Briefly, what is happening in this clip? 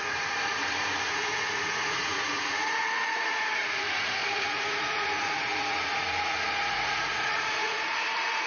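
Mafell ZSX carpentry machine's electric motor running continuously with a steady whine, working through timber. Its pitch sags briefly a few times as it takes load.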